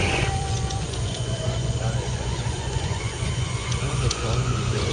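Scale RC crawler trucks driving over leaf litter: a steady low whir of electric motors and drivetrains, with a few small crackles from leaves and twigs.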